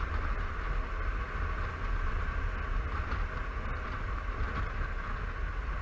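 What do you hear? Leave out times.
Honda Silverwing 600 scooter's parallel-twin engine running while riding, under a heavy low rumble of wind on the microphone.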